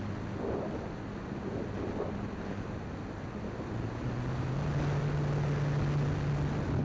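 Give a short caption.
Electric motor and propeller of a Dynam Waco RC biplane in flight, heard from a camera on the airframe, with wind rushing over the microphone.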